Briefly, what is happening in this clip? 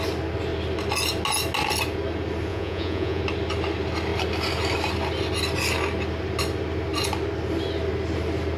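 A metal table knife scraping and clinking against a steel idli mould plate in short bursts, prising freshly steamed suji idlis out of the moulds, over a steady low hum.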